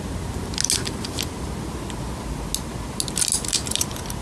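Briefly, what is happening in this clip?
Light clicks and taps of a small die-cast Hot Wheels car being turned over in the hand, its metal body and plastic wheels knocking against fingers. They come scattered.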